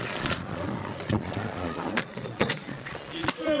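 Inline skate wheels rolling over concrete, with several sharp clacks and knocks of hard skate frames striking the ledge and ground during a grind attempt. A short shout comes near the end.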